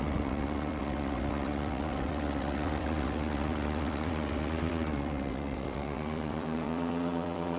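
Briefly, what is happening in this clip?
Paramotor's two-stroke engine and propeller running steadily in cruise flight.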